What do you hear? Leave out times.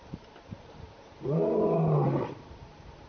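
Lion roaring: four deep calls.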